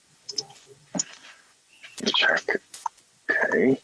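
A quiet pause with a few faint short clicks, a brief snatch of speech, and then a spoken 'okay'.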